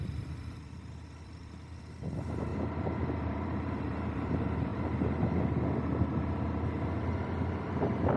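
Motorcycle engine running with wind noise, growing louder about two seconds in.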